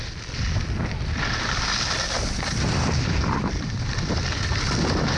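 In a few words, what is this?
wind noise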